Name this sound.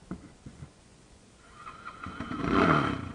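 motorcycle engine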